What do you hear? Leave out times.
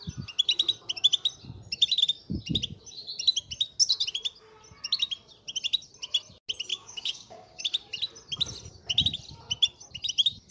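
European goldfinches twittering and singing in a fast, continuous run of liquid chirps. A few low thumps sound in the first two thirds.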